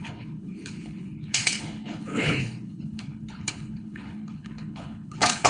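Plastic clicks, taps and knocks from a photocopier drum cartridge's housing being handled and its cover pressed into place, with a scrape about two seconds in and the loudest knocks about a second in and near the end. A steady low hum runs underneath.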